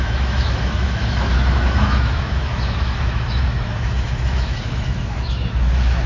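Low, steady engine rumble of a vehicle that eases a little about four seconds in and picks up again near the end, with short high chirps now and then.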